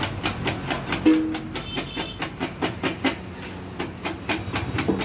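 Two metal spatulas chopping and clanging rhythmically on a flat iron griddle as kothu parotta is minced, about five or six sharp strikes a second.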